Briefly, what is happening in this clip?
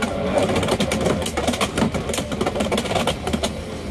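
Two Beyblades, Nightmare Longinus and a Lightning L-Drago fitted with an Xtreme driver, spin and collide in a plastic Beyblade X Xtreme stadium. The result is a dense, rapid rattle of clicks and knocks as the tops grind along the stadium's toothed rail and strike each other.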